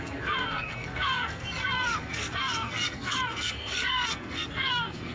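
Gulls calling over and over in a rooftop squabble: harsh, falling cries, several a second and overlapping one another.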